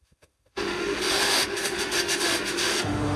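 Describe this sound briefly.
Wood lathe running with a steady hum while an oak trowel handle spins and is worked by hand against the turning wood.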